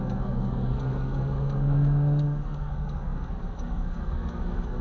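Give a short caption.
Highway traffic passing a car stopped on the shoulder.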